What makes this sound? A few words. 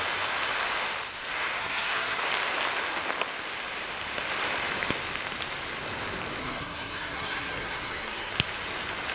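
noise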